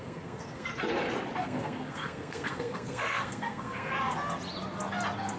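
Chickens clucking in a series of irregular calls, starting about a second in, with small birds chirping high and brief now and then.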